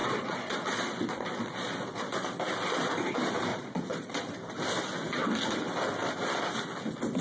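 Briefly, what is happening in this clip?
A dog tearing and tugging at gift-wrapping paper.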